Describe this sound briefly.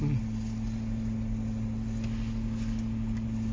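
Steady low hum with two held pitches, unchanging through the wait, with a brief murmur of a voice just after it begins.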